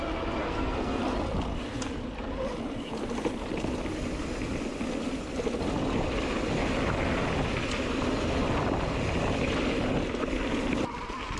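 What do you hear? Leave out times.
Mountain bike being ridden on a dry dirt singletrack: a steady rush of tyre and bike noise with wind on the microphone.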